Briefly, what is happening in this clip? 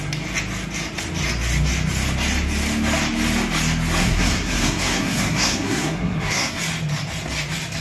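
Utility-knife blade scraping along the back of a porcelain tile, scoring a cut line.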